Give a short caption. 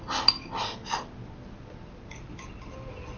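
Chopsticks clinking and scraping against a ceramic rice bowl as food is shovelled from it.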